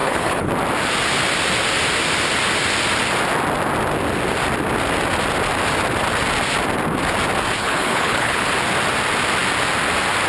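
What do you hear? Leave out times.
Steady, loud rush of airflow buffeting the microphone of a GoPro riding on a Skywalker X5 flying-wing RC plane in flight, with the top of the hiss dipping briefly a few times.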